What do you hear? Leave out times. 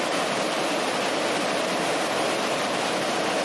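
Whitewater rapids of the Soča (Isonzo) river rushing over rocks, a steady, unbroken rushing noise.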